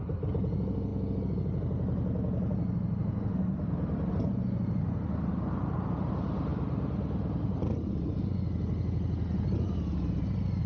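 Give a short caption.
Harley-Davidson FXDR 114's Milwaukee-Eight 114 V-twin running through a Two Brothers Comp-S 2-into-1 exhaust.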